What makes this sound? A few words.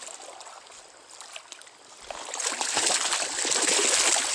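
stream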